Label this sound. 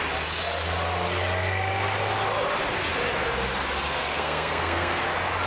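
crowd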